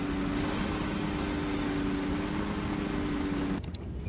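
Shuttle bus idling, a steady hum with constant low tones over a broad rush of noise. It cuts off suddenly near the end, leaving quieter background.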